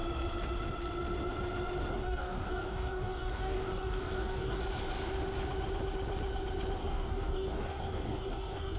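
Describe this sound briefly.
Ariel Rider Grizzly e-bike's hub motors whining under full power at around 30 mph.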